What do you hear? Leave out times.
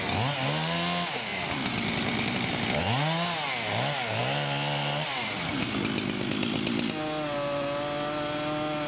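Gas chainsaw cutting maple limbs.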